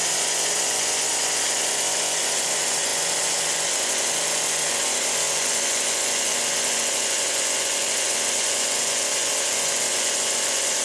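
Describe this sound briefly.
O&R 1 hp two-stroke engine of a 1958 Little Wonder hedge trimmer running.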